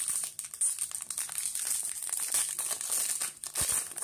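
Foil Pokémon booster pack wrapper crinkling in the hands as it is torn open, a dense run of quick crackles.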